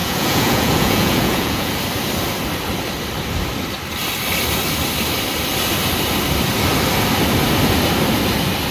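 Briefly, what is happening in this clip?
Ocean surf breaking on a sandy beach.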